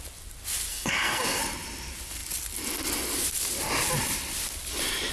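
Dry swale grass rustling and a rope scraping as a drag rope is worked around a dead whitetail buck's antlers, with a louder burst about a second in.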